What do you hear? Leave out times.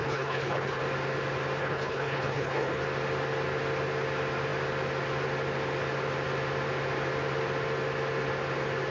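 Claas Lexion 770 combine harvester running steadily under load while harvesting maize with a Geringhoff nine-row corn header, a constant engine and machinery hum with a few fixed pitches.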